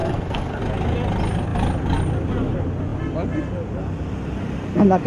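Diesel bus engine idling, a steady low rumble, with voices over it; loud close talking starts near the end.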